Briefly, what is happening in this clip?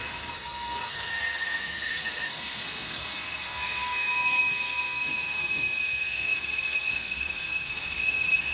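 Freight cars of a salt train rolling past over a switch, their wheels squealing in thin, high screeches that come and go over the steady rumble of the cars.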